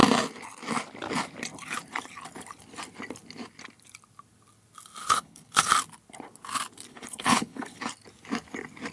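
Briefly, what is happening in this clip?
Close-miked crunching and chewing of plain Maltesers, the chocolate shell and crisp malted centre cracking between the teeth.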